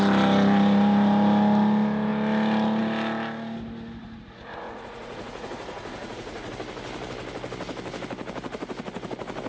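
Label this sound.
rally car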